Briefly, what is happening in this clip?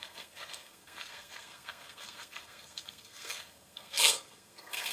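Hands rubbing and squishing shampoo lather through long wet hair: a soft, continuous rubbing.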